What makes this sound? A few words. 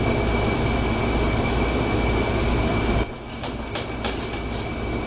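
ratchet wrench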